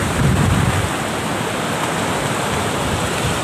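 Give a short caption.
Steady rush of wind and gentle surf on the shore, with wind buffeting the microphone.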